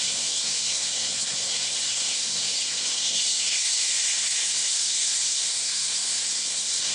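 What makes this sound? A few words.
frying onions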